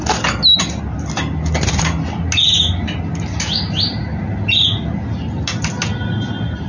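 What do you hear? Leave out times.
Caged female great tit giving short, high chirps at irregular intervals, calls a female uses to prompt males to sing. Between and over the chirps come wing flutters and sharp clicks as the bird hops about the cage.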